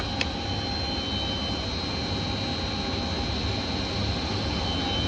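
Steady drone of a motor running under load on a variable-frequency drive, with a low hum and a faint high whine. Two light clicks just after the start.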